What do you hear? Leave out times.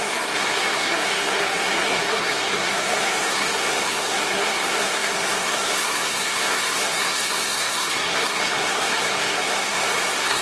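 Hoover WindTunnel self-propelled bagless upright vacuum (model U6630) running steadily on hose suction, a constant rush of air with a steady high whine.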